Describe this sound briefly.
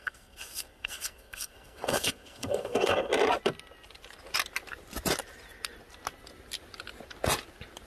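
Handling noises from work on a scooter's belt drive: scattered sharp clicks and short bursts of rubbing and scraping as parts such as the drive belt, a caliper and the variator pulley are picked up and moved.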